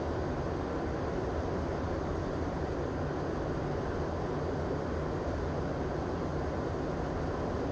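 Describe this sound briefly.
Montreal Metro Blue Line train of rubber-tyred MR-73 cars running at steady speed through a tunnel, heard from inside the car: a constant, even rumble of tyres and traction motors.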